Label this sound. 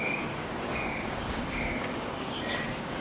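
bird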